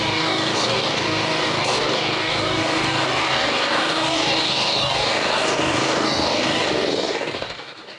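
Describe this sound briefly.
Pressure washer running, its wand jetting water into a bucket of car-wash soap to whip it into foam.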